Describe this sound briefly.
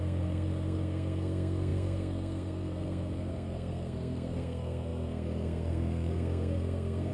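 Motorcycle engine running under load on an uphill ride, its note rising and falling with the throttle.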